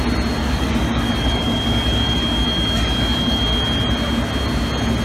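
BTU Pyramax 125A reflow oven running, its convection blowers giving a steady whir with a thin, constant high whine over a low hum.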